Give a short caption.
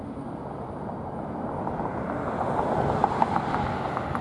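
Freight train of loaded ballast hopper cars rolling along the track.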